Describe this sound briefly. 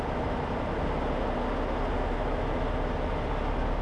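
Steady, loud drone of heavy machinery running.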